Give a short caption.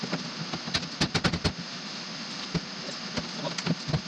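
Aftermarket sheet-steel rear apron panel knocking and clanking against a VW Beetle's rear body as it is held up and worked into place by hand. The knocks are scattered.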